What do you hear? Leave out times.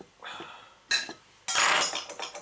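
A small kitchen knife clinking and scraping against a plate as it trims the edges off pineapple rings: four sharp knocks with a short ring.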